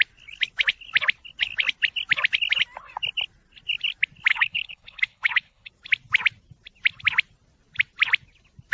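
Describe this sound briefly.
Common quail calling.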